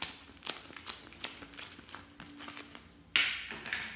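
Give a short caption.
Hands squeezing and stretching foam-bead slime, making irregular crackling and crinkling pops with short tearing pulls.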